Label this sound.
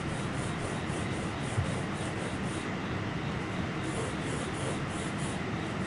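pencil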